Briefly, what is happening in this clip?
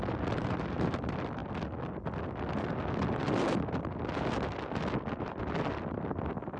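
Strong wind buffeting the microphone, loud and uneven, coming in gusts with short lulls between them.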